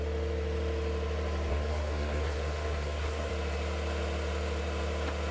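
Porsche 911 Carrera's flat-six engine idling with a steady, even hum.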